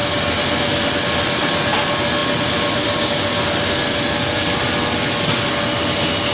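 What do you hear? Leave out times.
Fish-processing line machinery running, a steady mechanical noise with a constant hum.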